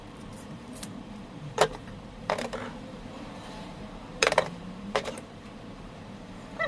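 Small metal parts being handled and set down on a workbench: a handful of irregular light clicks and clinks, spaced a second or so apart.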